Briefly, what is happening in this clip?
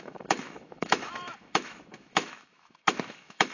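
Rifle fire.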